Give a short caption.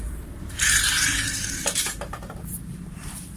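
Light handling noise from die-cast toy cars and plastic race track being picked up and moved: scattered small clicks and taps.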